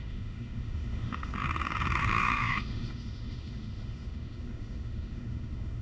Soundscapes > Nature
Backyard Tree Frog May 13 2025 vTWO
A very nice surprise as I was going through this recording from a friend's backyard on a very pleasant, mildish-early spring day. A very vocal tree frog decided to "sing" out several times during the mid-morning. Now they are quite capable of producing a very loud call, but still, the loudness of this call-out has me thinking that the tree frog was very close to my recording set up. Recorded on May 13 2025 in Carbondale, a small town in southern Illinois using my Zoom F4 and one Lom UsiPro Omnidirectional microphone.
Field-recording, Frog, Nature, Naturesound